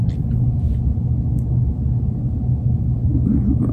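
Low steady rumble of room tone, with a few faint soft ticks in the first couple of seconds.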